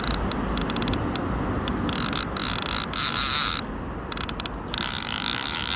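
Salmon fly reel's click-and-pawl drag ratcheting in short irregular bursts, then more continuously from about four and a half seconds in, as line moves on the reel while a hooked salmon is being played.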